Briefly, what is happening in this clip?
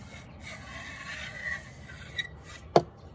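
Stainless steel water pump housing of a Mercury 90 hp four-stroke outboard being worked up and off the driveshaft by hand.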